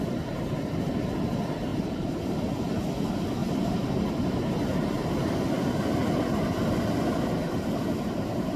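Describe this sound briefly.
Sea waves washing against shoreline rocks.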